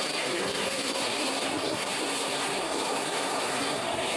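UV flatbed printer running: a steady hiss with a low hum beneath it.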